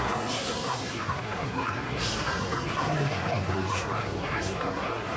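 A crowded flock of white broiler chickens clucking and peeping, many short calls overlapping into a steady din.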